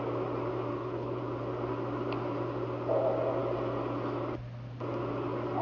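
A steady low droning hum with hiss, shown as coming from a hole in dry ground. A faint higher moaning tone joins it for about a second and a half past the middle, the hum dips out briefly, and a louder wavering sound rises at the very end.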